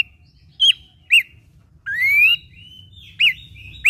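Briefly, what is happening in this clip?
Horsfield's babbler (pelanduk semak) singing.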